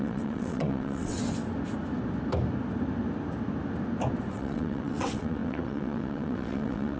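A few sharp knocks and clicks from handling the hard parts of a retractable truck bed cover, the two loudest about a half and two and a half seconds in, with a brief rustle between them, over a steady low hum.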